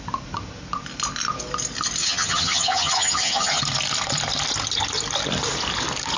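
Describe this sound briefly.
Water dripping a few times.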